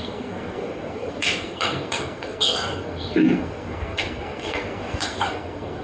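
Metal spoon tapping and scraping against a small ceramic bowl while eating: a string of short sharp clinks, with a brief low mouth sound about three and a half seconds in.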